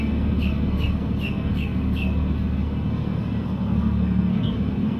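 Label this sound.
boat engine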